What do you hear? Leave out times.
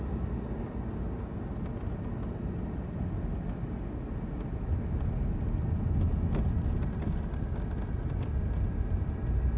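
Steady low engine and road rumble of a vehicle on the move in traffic.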